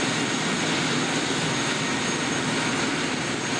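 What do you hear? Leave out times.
Airbus H145 rescue helicopter running on the ground after landing: its turbine engines and turning rotor give a steady noise with a high, even turbine whine over it.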